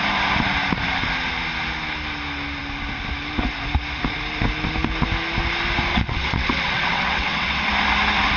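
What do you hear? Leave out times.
Sport motorcycle engine running at speed.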